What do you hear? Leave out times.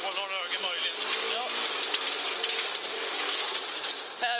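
Audi Quattro Group B's turbocharged five-cylinder engine heard from inside the cabin at stage pace, its revs rising and falling again and again through the gears, over a steady rush of tyre and road noise.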